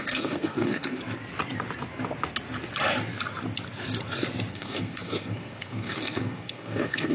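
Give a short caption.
Two people chewing and biting crisp, juicy star fruit close to the microphone: irregular wet crunches and smacking clicks.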